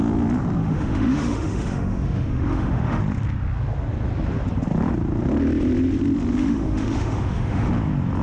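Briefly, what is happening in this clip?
Honda motocross bike engine revving hard and backing off again and again as it is ridden around a dirt track, with wind rushing over the microphone.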